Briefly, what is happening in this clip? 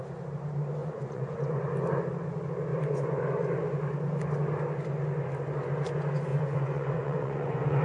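A formation of Spitfires flying over, their V12 piston engines droning together.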